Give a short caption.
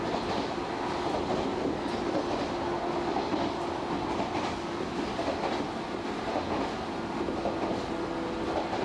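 A JR West 113-series electric train standing at a platform with a steady hum.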